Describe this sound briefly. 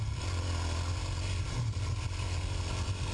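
Dirt bike engine running close to the camera.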